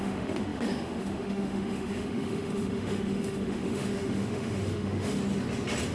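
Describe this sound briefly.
Steady mechanical hum, like a small motor or fan running.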